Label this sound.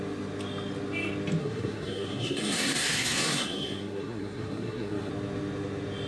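sewing machine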